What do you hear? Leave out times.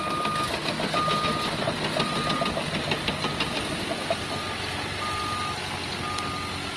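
Diesel engine of a Cat D3K2 XL crawler dozer running as the machine moves.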